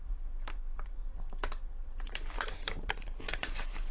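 Thin plastic water bottle clicking and crackling in the hand as it is drunk from and lowered, with a quick run of sharp clicks about one and a half to three and a half seconds in.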